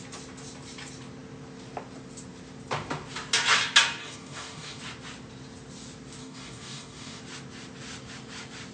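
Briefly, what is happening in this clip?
Cloth wiping and rubbing on wooden kitchen cabinet doors, in repeated scratchy strokes.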